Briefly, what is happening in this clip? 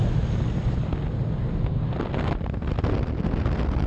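Wind rushing in through the open door of a small high-wing plane in flight and buffeting the camera microphone, over the low drone of the plane's engine.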